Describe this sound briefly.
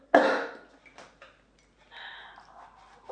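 A man coughing and spluttering in a run of harsh coughs and gasps, from the burn of very hot chili sauce.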